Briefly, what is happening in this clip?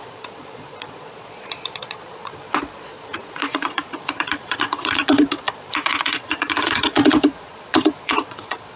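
Typing on a computer keyboard.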